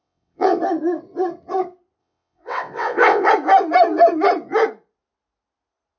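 German Shepherd barking: a run of about four barks, a short pause, then a longer, faster string of barks.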